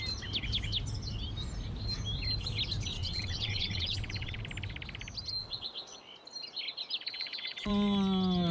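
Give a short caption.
Songbirds chirping and trilling over and over.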